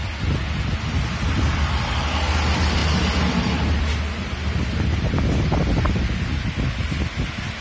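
Wind noise on the microphone: uneven low rumble and rustling from moving air hitting it, with the steady hiss of a room.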